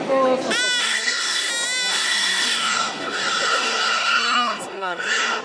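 Infant crying loudly in three wails: a long one of about two seconds starting half a second in, a second of about a second and a half, and a short one near the end.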